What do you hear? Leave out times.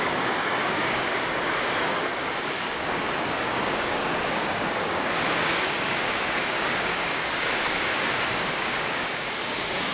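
Waterfall's steady rush of falling water.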